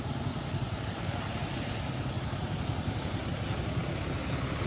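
Steady rumble and hiss of road traffic, with no distinct events.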